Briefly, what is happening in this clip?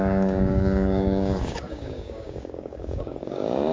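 Extreme Flight Laser RC aerobatic model airplane's motor and propeller droning at a steady high throttle.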